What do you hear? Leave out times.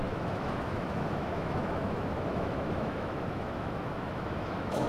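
Steady rumbling wind noise buffeting the microphone.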